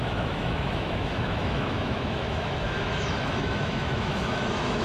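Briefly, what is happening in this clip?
Jet engines of a Boeing 737-900ER airliner on final approach.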